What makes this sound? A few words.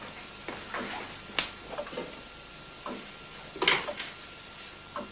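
handling noise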